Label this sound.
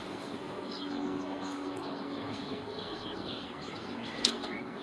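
paper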